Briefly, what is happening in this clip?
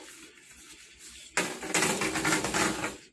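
Handling noise from work on a TV's metal backlight tray.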